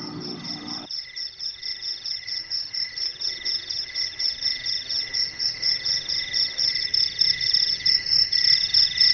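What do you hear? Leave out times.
Night insect chorus of crickets.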